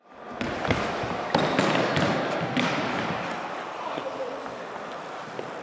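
A mini BMX and its rider crashing on a skatepark ramp: a run of sharp clattering knocks in the first three seconds, settling into steady noise.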